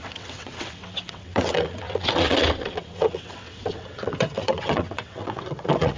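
Scattered clicks, knocks and rustling from hands working cords and plugs at the side of a wooden solar-generator cart.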